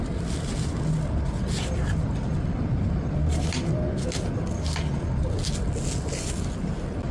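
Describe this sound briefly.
Scattered sharp clicks and light taps over a low steady hum.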